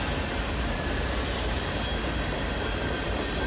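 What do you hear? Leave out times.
Freight cars of a Union Pacific mixed manifest train (covered hoppers and tank cars) rolling past: a steady rumble of steel wheels on rail, with rhythmic clicking as the wheelsets cross rail joints and a faint high wheel squeal.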